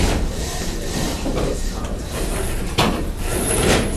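Window blinds being lowered: a continuous sliding, mechanical noise with sharper clicks near the start and again about three seconds in.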